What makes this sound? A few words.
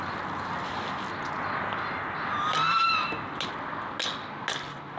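bird call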